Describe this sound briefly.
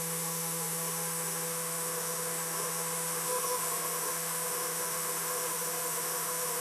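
Homemade Tesla turbine spinning at about 10,000 rpm on 15 psi: a steady hum-whine with several overtones, over a steady hiss.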